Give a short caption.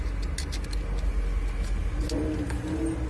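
Scattered light clicks and taps of hands and tools working at a Daewoo Nexia's steering-wheel hub with the horn pad removed.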